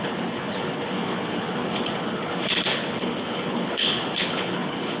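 Black plastic clamp strap of a bicycle wine rack being fitted around the bike's frame tube by hand: a quick run of small plastic clicks just before three seconds in, then one sharp click about four seconds in and a softer one just after.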